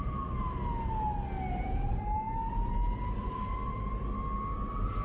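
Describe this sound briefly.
Ambulance siren wailing.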